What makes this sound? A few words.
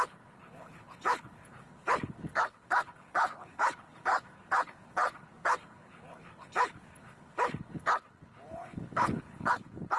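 dog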